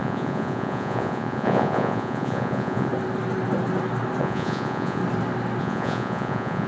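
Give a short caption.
Running noise of a 485-series electric train heard from inside the passenger car: a steady rumble of wheels on rail with a low hum.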